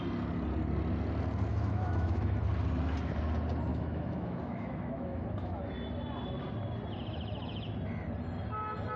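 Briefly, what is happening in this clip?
City street traffic.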